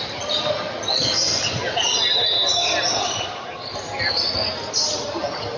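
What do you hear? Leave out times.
Basketball bouncing on a hardwood gym floor during a game, with indistinct voices of players and spectators echoing in a large gym.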